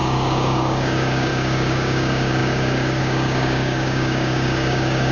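Westinghouse WGen3600DF open-frame generator's single-cylinder engine running steadily on gasoline. Its note shifts slightly about half a second in and again near the end.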